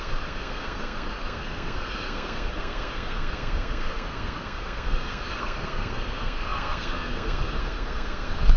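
Steady rush of river water with wind buffeting the microphone, and faint, indistinct voices now and then.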